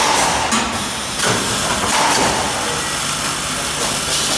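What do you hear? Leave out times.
DCS-10F7N rice vacuum packing machine running.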